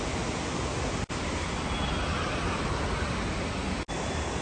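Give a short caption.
Steady rushing wind and road noise from riding a scooter.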